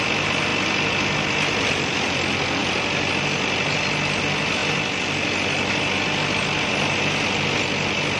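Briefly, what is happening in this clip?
Combine harvester's engine running steadily while its header reel, cutter bar and auger work through standing paddy rice.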